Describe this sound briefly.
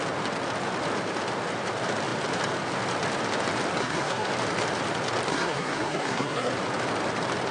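River rapids of white water rushing, a loud steady noise with no break.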